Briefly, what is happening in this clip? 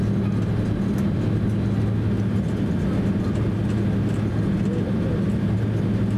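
Cabin noise of a Boeing 767-300 airliner taxiing: a steady low drone with an even hum from the engines at taxi power.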